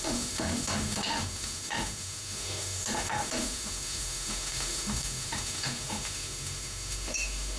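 Sliced onions and green chili frying in hot oil in a frying pan, sizzling steadily while a steel spoon stirs them, scraping and clicking against the pan: onions being sautéed until soft. The stirring clicks thin out about halfway through, with one more clink near the end.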